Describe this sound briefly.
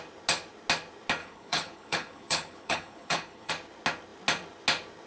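Hand hammer blows on a wrought iron hammer head at welding heat, lying on the anvil, setting the forge weld of its fluxed steel face.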